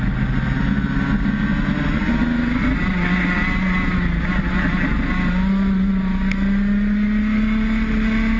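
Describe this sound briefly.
IAME X30 125cc two-stroke kart engine at racing speed.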